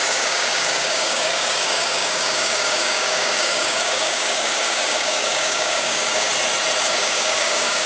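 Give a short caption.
Hand-held hair dryer running steadily: a constant rushing blow of air with a faint motor whine. It is drying a freshly brushed-on thin layer of glitter glue so the craft work can go on.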